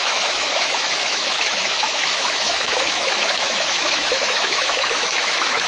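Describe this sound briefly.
Shallow river water rushing steadily over stones.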